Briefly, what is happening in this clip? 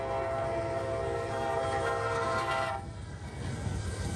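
Amtrak P42DC diesel locomotive's multi-chime horn at a grade crossing.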